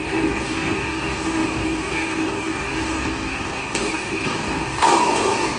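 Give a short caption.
Badminton rackets hitting a shuttlecock in a rally.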